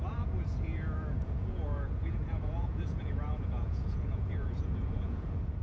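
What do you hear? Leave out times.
Steady low engine and road rumble heard from inside the cabin of a 1939 supercharged Graham four-door sedan cruising.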